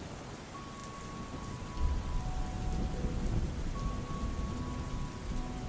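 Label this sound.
thunderstorm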